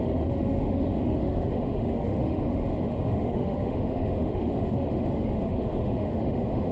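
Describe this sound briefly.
Car engine and road noise heard from inside the cabin while driving.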